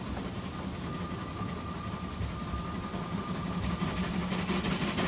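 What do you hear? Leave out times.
Narrow-gauge Garratt steam locomotive and its train approaching and passing.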